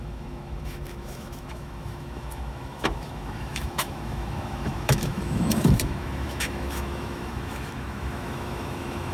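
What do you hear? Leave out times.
Steady low hum from a parked 2008 Scion tC.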